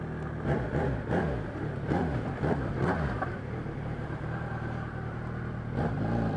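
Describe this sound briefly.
Kawasaki Z1000's inline-four engine through a newly fitted four-into-one exhaust, under way at moderate revs.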